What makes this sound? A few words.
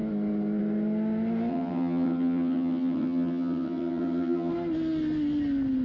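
race car engine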